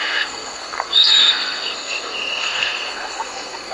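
Natural outdoor ambience: a faint steady background of insects with high, thin bird calls. The loudest is a sharp call that rises and falls about a second in, followed by a thin held note and a few short chirps.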